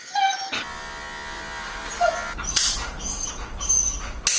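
Small cordless pet trimmer buzzing steadily from about a second in as it shaves a Siberian husky's paw pads, while the husky whines briefly a couple of times. A few short, sharp hissy bursts come in the second half.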